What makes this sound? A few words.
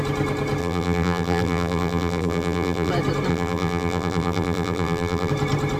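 sewing machine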